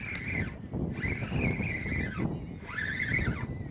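Spinning reel being cranked in four spells of about a second each, its gear whine rising in pitch as each spell starts and dropping as it ends, over wind buffeting the microphone.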